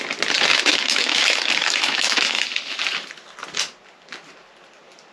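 Packaging crinkling and rustling as a gift box is unwrapped and opened by hand, dense for about three seconds, then a single sharp click about three and a half seconds in.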